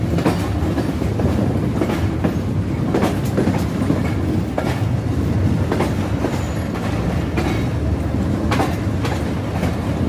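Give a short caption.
Pakistan Express passenger coaches running through a junction yard, heard from aboard the moving train. The wheels give a steady rumble with frequent clicks and clacks as they pass over rail joints and points.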